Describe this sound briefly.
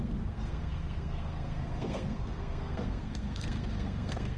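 A motor engine running with a steady low drone, with scattered knocks and clatters over it.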